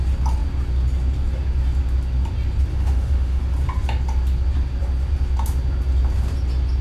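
Canaries in an aviary giving scattered short chirps, with light clicks and ticks among them, over a steady low rumble.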